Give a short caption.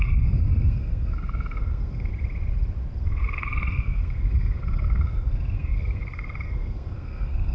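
Frogs calling.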